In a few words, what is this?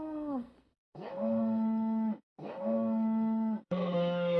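moose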